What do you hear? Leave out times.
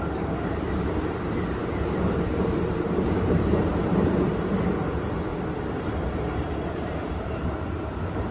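Steady running noise of a Keikyu 1000 series electric train heard from inside the car, wheels on the rails with the motors running.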